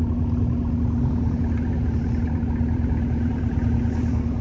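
Car engines idling steadily, a low, even engine sound with a constant hum.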